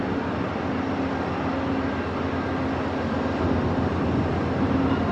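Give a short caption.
Passenger train noise: a steady noise with a low hum, gradually growing louder.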